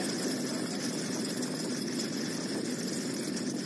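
Steady, loud engine noise running unbroken throughout, with no distinct events.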